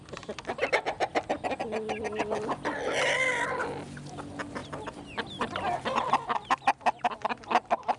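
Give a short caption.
A flock of chickens and roosters feeding at a plastic trough: beaks tap rapidly against the trough, with clucking throughout.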